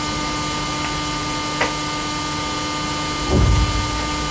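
Steady electrical mains hum with a faint hiss in the recording, with a small click a little under two seconds in and a short soft low sound about three and a half seconds in.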